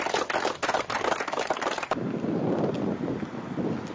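A small group clapping, a dense run of sharp claps that cuts off suddenly about two seconds in. After it comes street traffic noise with wind on the microphone.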